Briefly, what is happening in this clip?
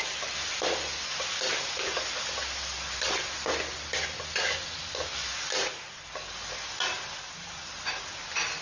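Pork pieces sizzling in hot oil in a metal wok while a metal ladle scrapes and knocks against the pan in quick strokes.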